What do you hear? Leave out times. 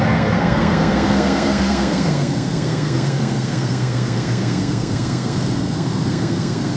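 A field of big-block dirt modified race cars running, their V8 engines loud and continuous.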